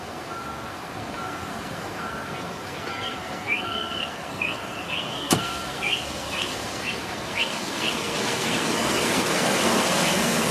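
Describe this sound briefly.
Birds chirping in a steady, evenly repeating pattern.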